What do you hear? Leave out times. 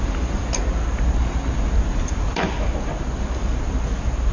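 Sharp plastic clicks from handling two KMC wall sensors held in the hands.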